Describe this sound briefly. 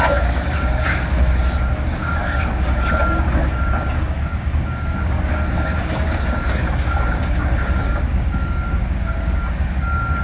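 Komatsu PC138USLC-11 excavator's 97 hp diesel running as the machine travels on steel tracks.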